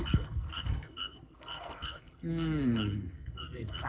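Frogs calling in a rhythmic chorus, about two to three calls a second. Low knocks in the first second, and one drawn-out call falling in pitch about halfway through, the loudest sound.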